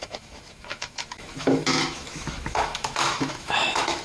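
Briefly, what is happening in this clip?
Small Phillips screwdriver ticking and clicking as the screws of an HP G62 laptop's plastic hard drive cover are undone.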